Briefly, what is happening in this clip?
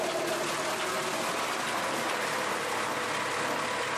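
Massey Ferguson 275 4x4 tractor's diesel engine running steadily under load, driving a rear rotary tiller through the soil.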